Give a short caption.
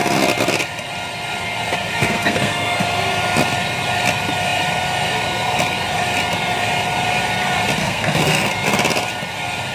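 Electric mixer running steadily, whipping souffle pancake batter, with a constant motor hum.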